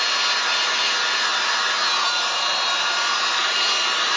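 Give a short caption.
Electric heat gun running: a steady rush of blown air with a motor whine.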